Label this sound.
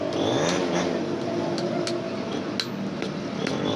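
hammer on anvil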